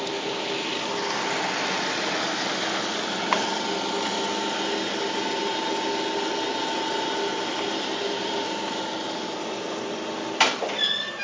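A motor running with a steady hum of several constant tones, cutting off abruptly with a sharp click near the end.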